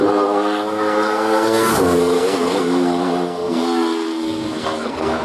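Hillclimb race car's engine at full throttle. The revs rise, drop with an upshift about two seconds in, then hold until the sound weakens near the end as the car pulls away.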